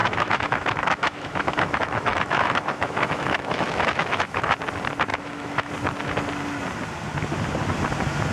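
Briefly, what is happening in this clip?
Outboard fishing boat running at speed: wind buffeting the microphone and water rushing and slapping at the hull over a steady engine note.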